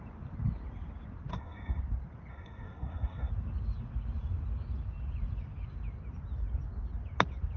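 A sand wedge striking a golf ball on a short chip shot: one sharp click near the end, over low wind noise and chirping birds.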